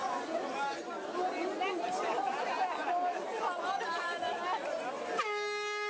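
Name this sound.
vuvuzela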